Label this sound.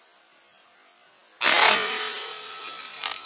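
air rifle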